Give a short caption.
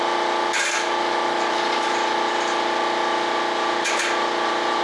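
Workshop air compressor running with a steady hum after starting up, while an air blow gun fires short hissing blasts of compressed air.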